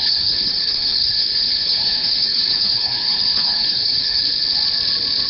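Steady high-pitched insect chorus in tropical forest at dusk, with a second, lower steady whine beneath it and a few faint, short chirping calls now and then.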